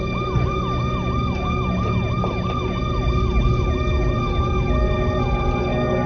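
Emergency-vehicle siren in a fast yelp, its pitch sweeping down and back up about three times a second, over a steady held tone and a low rumble.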